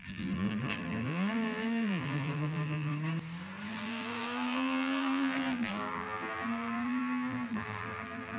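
Rally car engines revving hard through the gears, the pitch climbing and dropping at each shift. The sound changes abruptly twice as different cars are heard.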